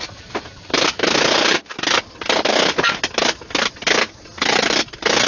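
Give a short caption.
Hand hammer blows on a chisel cutting into the rusty sheet steel of a 1954 VW bus front frame.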